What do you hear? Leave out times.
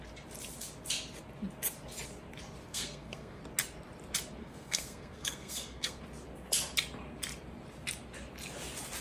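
Close-miked chewing and wet mouth sounds of a person eating raw-fish kinilaw with rice, with many short smacks and clicks over a low steady hum.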